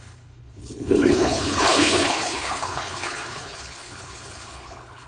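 Toto CT705E flushometer toilet flushing: a sudden rush of water starts about half a second in, is loudest for the next second or so, then dies away over a few seconds.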